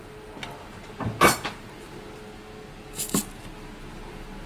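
Clicks and clatters of small hard objects handled on a workbench, over a faint steady hum: a cluster about one and a half seconds in is the loudest, a pair follows about three seconds in, and there are fainter single clicks.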